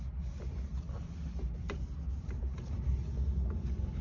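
Dust being wiped off a metal surface inside a skid-steer cab: scratchy rubbing with scattered small clicks and knocks, one sharper click about two seconds in, over a steady low rumble.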